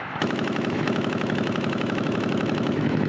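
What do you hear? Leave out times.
Turret-mounted machine gun of a BTR armoured personnel carrier firing rapid, continuous automatic fire, a steady stream of shots.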